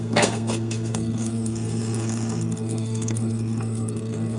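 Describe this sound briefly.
Homemade plasma lighter driven by CCFL inverter transformers.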